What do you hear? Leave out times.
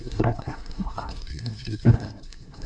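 Water sloshing and gurgling around a diver swimming, in irregular splashes and bubbling bursts.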